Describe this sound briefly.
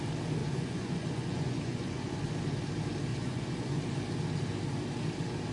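A steady low hum, several held low tones over a faint even hiss, unchanging throughout, like a running appliance or fan in the room.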